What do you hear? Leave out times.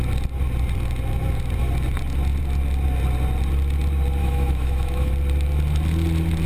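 Arctic Cat Prowler 1000 UTV's V-twin engine running steadily at driving speed on a dirt trail, heard from inside the open cab, with a deep low rumble and a shifting engine note.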